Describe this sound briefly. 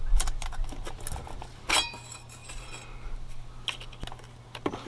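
Metal clicks and scrapes as a diesel air heater's corrugated metal exhaust pipe and its hose clamp are worked loose by hand.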